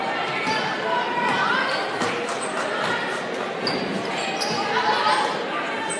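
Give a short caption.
Spectators talking in a gymnasium while a basketball bounces on the hardwood court, with the hall's echo.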